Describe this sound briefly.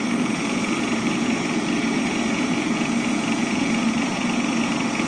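Backyard foundry furnace melting brass, running with its forced-air blower: a steady, unbroken drone of motor hum and rushing air.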